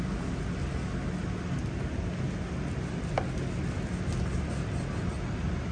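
Steady low rumble and hum of kitchen background noise, with a faint click about halfway through.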